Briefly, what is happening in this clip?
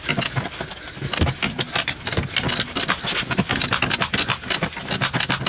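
Large Clarke ratchet with an 18 mm socket clicking in quick runs as its handle is swung back and forth, winding out a rear suspension strut bolt that had been seized.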